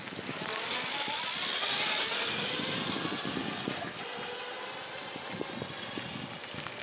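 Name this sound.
electric trike motor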